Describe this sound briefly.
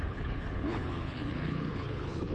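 Honda CR250 single-cylinder two-stroke motocross engine heard from on board under hard riding, revving up and down over and over as the throttle is worked and the gears change.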